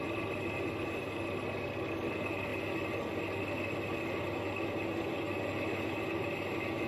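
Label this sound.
lathe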